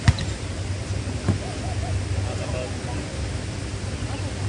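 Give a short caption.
Volleyball being played: sharp slaps of hands and forearms on the ball at irregular intervals, a dozen or more, over faint voices and a steady low hum.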